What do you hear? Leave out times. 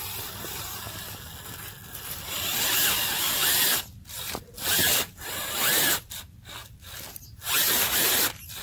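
RC crawler truck's motor and drivetrain whirring as it climbs over roots and sticks.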